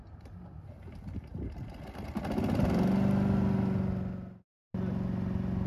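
The Honda GCV200 single-cylinder four-stroke engine of an XLK X2RS remote-control mower starts up about two seconds in, then runs steadily at an even speed. The sound breaks off for a moment past the middle, then the steady running resumes.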